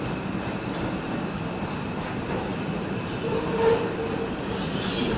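Steady running noise of an R142 subway train heard from inside the car as it travels through a tunnel. The wheels start to squeal about three and a half seconds in as the train nears a station.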